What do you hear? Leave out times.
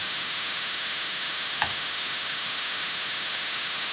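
Diced chicken breast frying in vegetable oil in a nonstick skillet: a steady sizzle.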